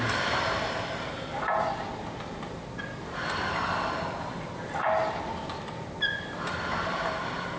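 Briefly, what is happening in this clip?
Pilates reformer carriage, set on two red springs, pushed out and drawn back home in steady reps.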